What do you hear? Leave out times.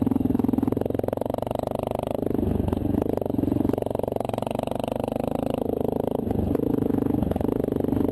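Honda CRF230L dual-sport motorcycle's single-cylinder four-stroke engine running under way.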